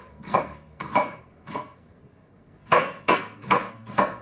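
Kitchen knife chopping red onion on a wooden cutting board, each stroke a sharp knock of the blade on the board, about two a second, with a pause of about a second midway.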